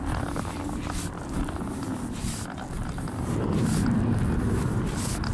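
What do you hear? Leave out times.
Muffled handling noise from a covered phone microphone: repeated rustles and knocks of fabric rubbing against it.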